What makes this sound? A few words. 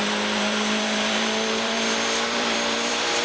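car engine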